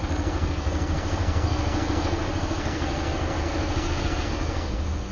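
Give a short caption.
Motorbike engine running steadily as it is ridden.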